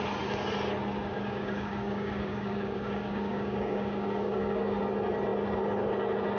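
Industrial agitator with three-bladed wide-blade axial flow turbine impellers running in air on a no-load trial: a steady machine drone from its drive with a constant low hum, growing slightly louder near the end.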